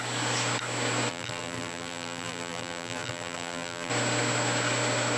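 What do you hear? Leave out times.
Steady electric hum of running aquarium equipment such as the pumps on a reef tank, with a low constant drone and a faint high whine.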